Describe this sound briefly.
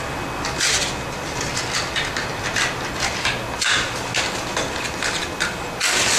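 A series of small clicks and rustles as a matchbox is handled.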